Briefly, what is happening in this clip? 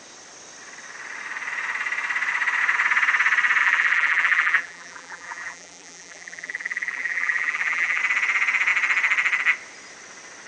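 Repeated long, rapidly pulsed trilling animal calls.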